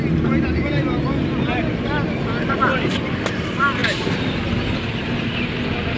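Outdoor ambience of distant, indistinct voices over a steady low rumble, with many short high chirps scattered through it and a few faint clicks about three to four seconds in.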